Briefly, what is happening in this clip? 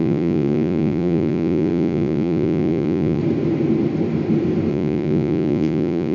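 Steady cabin noise of a jet airliner with its engines at idle, a low drone that does not change, while the plane waits on the ground before takeoff.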